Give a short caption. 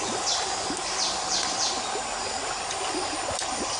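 Forest ambience.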